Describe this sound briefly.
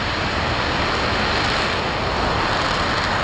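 RS-25 liquid-hydrogen/liquid-oxygen rocket engine firing on a test stand, shortly after ignition.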